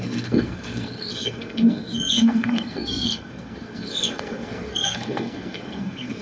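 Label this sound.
pigeon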